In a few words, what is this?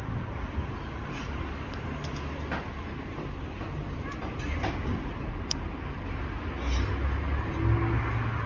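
outdoor rumble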